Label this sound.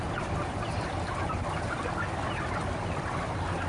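chicken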